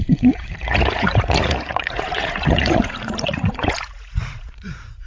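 Water rushing and bubbling over an underwater camera, with a few low knocks at first. It swells into a loud, dense rush about half a second in and dies away near the end.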